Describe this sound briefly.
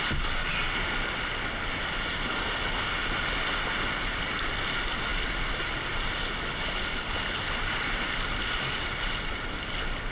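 Rushing whitewater of river rapids around a kayak.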